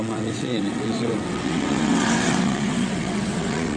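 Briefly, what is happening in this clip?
A motor scooter passing close by on the street.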